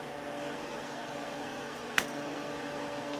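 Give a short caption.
Steady hum of an electric fan running in a small room, with a few light clicks.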